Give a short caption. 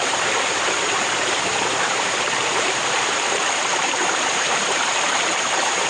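Steady rush of running water, like a hillside stream or irrigation channel, with a constant thin, high-pitched insect whine over it.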